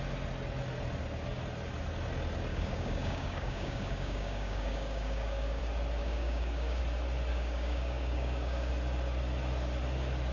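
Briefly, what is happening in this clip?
Isuzu Elf microbus's diesel engine running on the road, heard from inside the cabin as a steady low drone.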